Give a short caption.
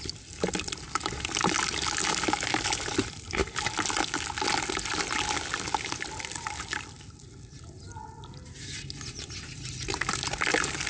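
Hands snapping and crumbling chunks of dry yellow dirt into a bucket of water.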